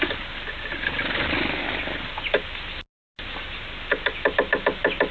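Small birds pecking and tapping at the seed feeders: scattered clicks, then a quick run of sharp taps, about ten a second, near the end. A little past the middle the audio drops out to silence for a moment.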